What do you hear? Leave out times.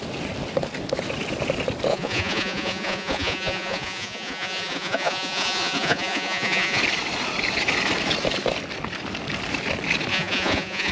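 Mountain bike riding over a rough, muddy trail: a continuous clatter of knocks and rattles over steady rolling noise.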